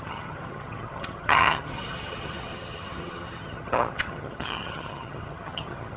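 A person breathing hard through the mouth and nose against the burn of very spicy noodles. A sharp loud breath about one and a half seconds in is followed by a long airy hiss, and two shorter breaths come about four seconds in.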